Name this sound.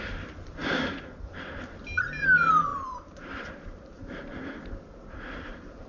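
hawk call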